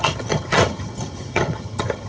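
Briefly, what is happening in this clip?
Irregular clicks and knocks of hard plastic as a baby slaps and presses the buttons of a plastic activity table toy, about ten taps.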